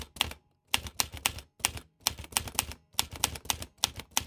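Rapid key clicks of typing, in short irregular runs with brief silent pauses between them.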